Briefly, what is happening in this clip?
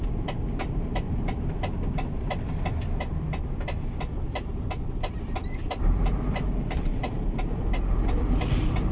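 Truck engine and road noise heard from inside the cab while driving: a steady low rumble.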